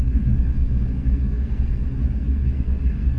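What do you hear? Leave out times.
A car's engine and road noise heard from inside the cabin while driving at a steady pace: an even low rumble with no revving rises or gear changes.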